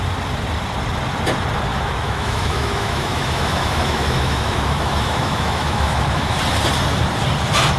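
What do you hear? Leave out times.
Steady road and engine noise of a vehicle driving at highway speed.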